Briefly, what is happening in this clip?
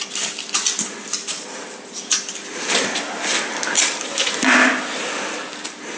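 Athletic adhesive tape being pulled off its roll in several short, ripping pulls, with handling rustle between.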